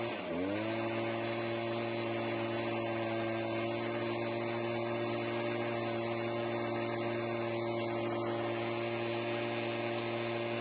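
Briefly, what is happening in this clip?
Stihl BG 86 C leaf blower's two-stroke engine running steadily at high speed, near 6,900 rpm, on its rebuilt carburetor.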